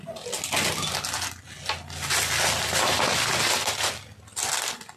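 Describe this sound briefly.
Plastic bubble wrap and a plastic mailer bag crinkling and rustling as they are handled and unwrapped by hand, in irregular spells with short pauses between them.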